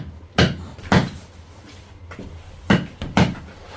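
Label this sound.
knocks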